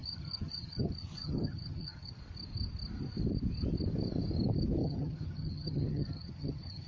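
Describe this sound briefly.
Gusty wind rumbling on the microphone, with an insect chirping steadily in fast, even, high-pitched pulses throughout.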